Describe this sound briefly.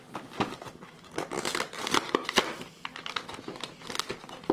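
Cardboard cookie box being torn open and handled by hand.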